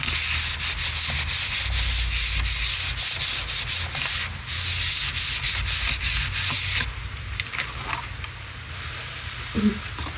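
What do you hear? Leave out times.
Hands rubbing a corrugated cardboard stamp firmly against a gel printing plate.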